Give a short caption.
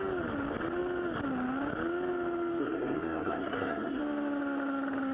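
Yamaha R6 600 cc inline-four sportbike engine heard from onboard at track speed, with wind rush.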